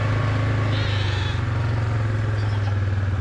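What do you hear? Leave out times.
Yamaha Grizzly ATV's single-cylinder engine running steadily.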